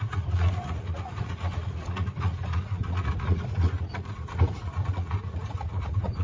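Horse-drawn carriage rolling along a gravel road: a steady low rumble from the wheels, with scattered crunching and rattling clicks over it.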